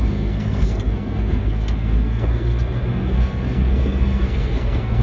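Engine drone and running noise of an off-road 4x4 heard from inside its cabin as it drives slowly along a muddy track, with a few small knocks and rattles.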